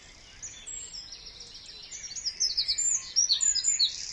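Dawn chorus of several songbirds singing at once: high chirps and quick repeated notes overlapping, getting busier and louder from about halfway through.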